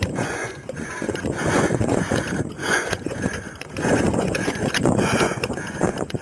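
Police body-worn camera jostling and rubbing against the officer's uniform and gear as he moves quickly on foot, with clattering knocks at each step.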